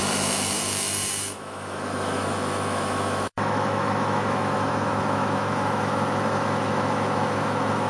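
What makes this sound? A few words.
welding arc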